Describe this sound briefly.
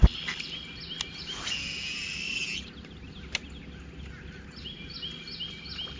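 Open-water lake ambience with birds calling in short repeated notes from the shoreline trees. A few knocks come from the bass boat's deck.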